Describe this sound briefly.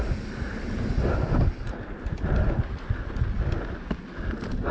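Wind rumbling on the microphone of a mountain biker's camera, with soft repeated puffs of heavy breathing from the rider.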